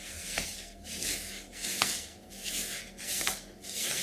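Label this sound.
brush on paper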